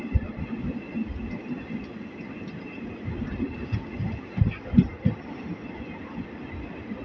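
A passenger express train running, heard from on board: a low, uneven rumble with irregular thumps, the loudest a cluster about four and a half seconds in.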